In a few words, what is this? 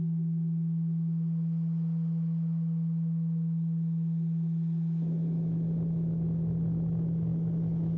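radio signal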